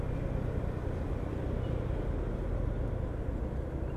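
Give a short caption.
Steady engine and road noise from a vehicle being driven along a highway.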